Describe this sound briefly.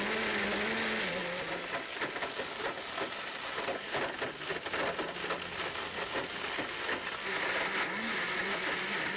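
A blender motor running at full power with three rubber hockey pucks grinding and clattering in the jar: a loud, continuous noise with rapid knocks.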